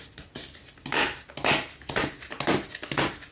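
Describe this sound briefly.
A deck of tarot cards being shuffled by hand.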